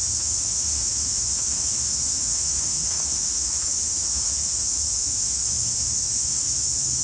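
Steady, high-pitched chorus of cicadas shrilling continuously.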